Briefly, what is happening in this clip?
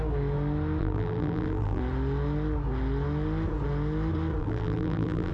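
A car engine held at high revs during a burnout.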